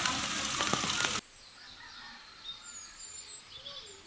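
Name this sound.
hiss, birds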